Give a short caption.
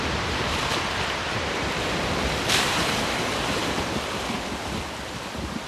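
Thunderstorm recording: steady rain and wind noise.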